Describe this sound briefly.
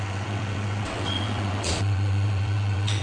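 A steady low electric hum.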